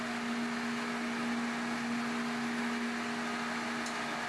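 Steady machine hum in an engine dyno cell: a constant drone that holds one pitch throughout, with no revving.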